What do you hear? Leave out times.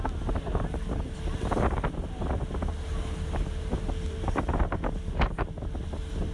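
Ride on a motor boat: a steady low engine rumble with a held hum, wind buffeting the microphone, and irregular knocks and clatters throughout.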